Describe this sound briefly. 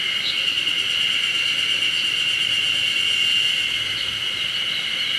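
Steady, high-pitched chorus of insects in summer forest, swelling and easing a little a few times.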